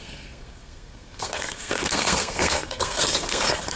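Parcel packaging crinkling and rustling as hands open it, starting about a second in with a dense run of irregular crackles.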